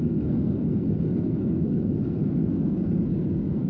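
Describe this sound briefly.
Jet airliner engines heard from inside the cabin over the wing: a steady low rumble at an even level, with no spool-up.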